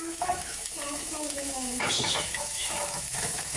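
Chopped onions sizzling in hot oil in a nonstick frying pan while a wooden spatula stirs them.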